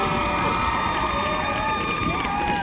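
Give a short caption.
Sitcom studio audience cheering and whooping, many voices holding long rising 'woo' calls at once, greeting a guest star's entrance.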